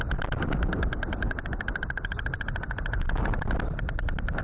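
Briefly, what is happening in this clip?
Strong wind buffeting an outdoor microphone.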